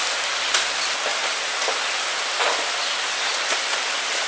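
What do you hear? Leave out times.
Steady rain falling on a puddle and wet fallen maple leaves: a constant hiss with many sharp individual drop hits scattered through it.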